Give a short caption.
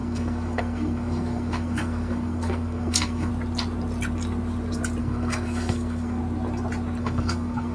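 Eating by hand at a table: soft chewing with scattered small clicks and taps of fingers and food on plates and wood, over a steady low hum.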